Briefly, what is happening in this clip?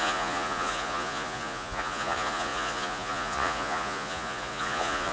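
Fast river water rushing around an inflatable raft.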